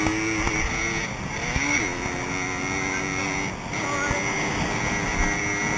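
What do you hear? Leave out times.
Dirt bike engine pulling under throttle, its pitch climbing steadily.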